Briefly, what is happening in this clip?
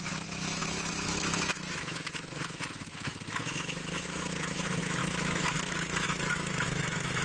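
Motorcycle engine running steadily on a homemade walk-behind rotary tiller, its note sagging and recovering a few times as the tines work the soil.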